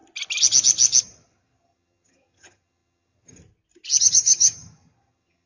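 Caged flamboyan songbird giving two short bursts of rapid, high-pitched trilled notes, about eight quick notes each, the second burst some three seconds after the first. Low thuds and fluttering sound under each burst as the bird moves about its bamboo cage.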